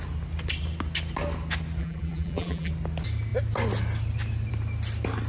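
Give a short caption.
Tennis ball being struck by rackets and bouncing on a hard court during a rally: a series of sharp, irregularly spaced pops.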